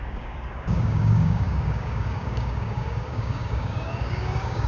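Wind rushing on the microphone as a LiveWire One electric motorcycle pulls away, starting suddenly about a second in. The faint whine of its electric motor rises in pitch as the bike speeds up, from about four seconds in.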